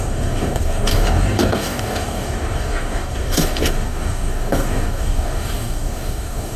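A few sharp knocks from a painted wooden tool box being handled, lifted by its wooden dowel handle and set down on a plastic tub, the loudest about halfway through, over a steady low hum.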